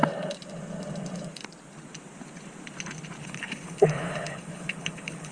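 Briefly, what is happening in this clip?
Underwater sound around a spearfishing diver: scattered faint clicks and ticks.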